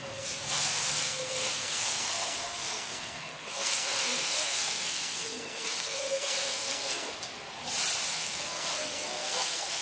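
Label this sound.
straw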